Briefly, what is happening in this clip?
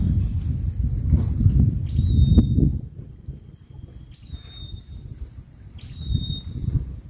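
Outdoor ambience on open water.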